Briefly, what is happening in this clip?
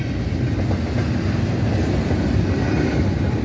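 Double-stack intermodal freight train passing at close range.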